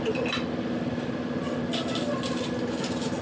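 Soft kitchen handling noises of food prep: a run of quick light scrapes and rustles in the second half. Under them is a steady low hum that starts just after the beginning.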